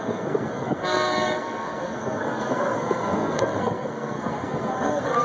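A horn toots once, about half a second long, about a second in, over a steady background of outdoor noise.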